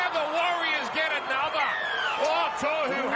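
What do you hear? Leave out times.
Excited male television commentary calling a passing move in a rugby league match, the voices rising and sliding in pitch.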